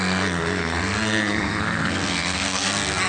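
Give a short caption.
A pack of motocross dirt bikes racing through a corner, several engines revving at once, their pitches rising and falling over one another as riders throttle off and back on.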